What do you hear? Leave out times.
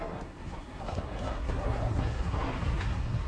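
Wind buffeting the camera microphone while a Husqvarna electric mountain bike rolls down a dirt forest trail: a steady low rumble from the tyres, with frequent rattles and knocks as the bike bounces over bumps.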